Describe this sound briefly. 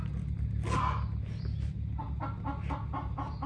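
Chickens clucking in a long run of short repeated calls, over a steady low hum.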